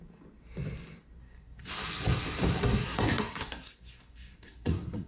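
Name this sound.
drill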